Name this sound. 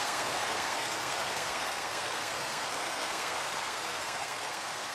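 rain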